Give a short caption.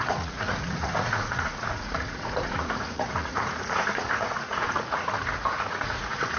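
Banana prawns sizzling and crackling as they fry in a pan, turned now and then with tongs. A steady low hum runs underneath.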